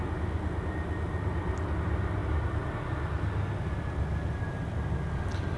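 GE C40-8W diesel-electric locomotive working to pull a grain train: a steady low engine rumble with a thin high whine that falls slowly in pitch.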